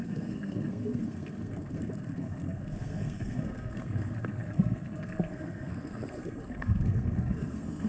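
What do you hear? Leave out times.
Halfmoon triggerfish (Sufflamen chrysopterum) making its alarm sound, recorded underwater: low, rough sounds over the water noise.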